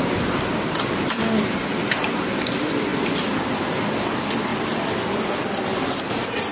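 Restaurant dining-room background noise: a steady hiss with scattered light clinks and taps of steel tableware, and now and then a faint voice.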